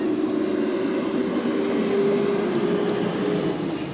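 Steady drone of a motor with a humming tone that creeps slightly higher, then drops away near the end.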